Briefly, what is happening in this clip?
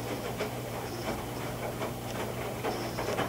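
Electrolux EFLS517SIW front-load washer in its wash cycle: the drum tumbles wet laundry with irregular sloshing and splashing over a steady motor hum.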